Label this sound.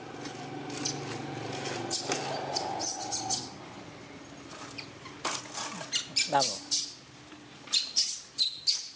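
monkey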